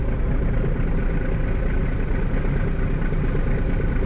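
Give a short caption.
Tugboat diesel engine running at a steady, even pace, heard from on deck.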